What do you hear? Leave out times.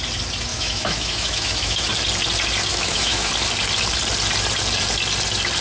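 Pieces of battered butterfish deep-frying in a large pot of hot oil, giving a steady crackling sizzle.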